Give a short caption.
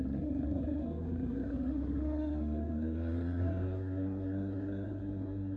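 CFMOTO 450SR's parallel-twin engine under way, the revs climbing and dropping several times as the bike accelerates and slows.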